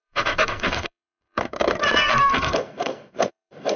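Short cut-together clips of pet sounds: noisy bursts of a dog panting, and a drawn-out, slightly falling animal call about two seconds in, with dead silence between the clips.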